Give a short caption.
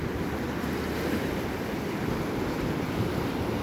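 Atlantic surf breaking offshore and washing up the beach in a steady rushing noise.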